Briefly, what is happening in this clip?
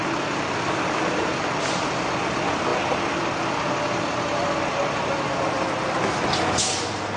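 Steady city street traffic noise.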